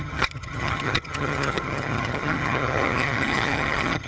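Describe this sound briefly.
Motocross bike engine under hard throttle from a race start, revving up and down through the gears as the bike runs down the dirt track, with the engines of other bikes in the pack mixed in.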